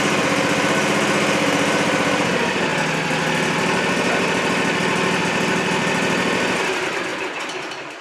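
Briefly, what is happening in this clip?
Kawasaki FR691V V-twin engine on a Cub Cadet ZT250 zero-turn mower running steadily just after an oil change, circulating the fresh oil through the filter.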